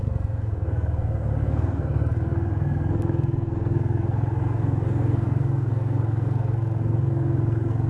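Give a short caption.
Honda CB125F's single-cylinder engine, fitted with a new exhaust, running at low road speed. Its pitch rises and falls a few times as the bike slows and pulls away.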